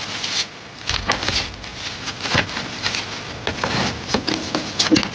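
A paper brochure being handled and folded on a wooden ledge: rustling and crinkling with a string of sharp taps, the loudest about five seconds in.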